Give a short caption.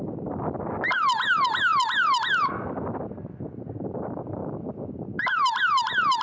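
Solar power fence energizer's alarm siren, a small horn speaker, sounding in repeated bursts of rapid falling whoops.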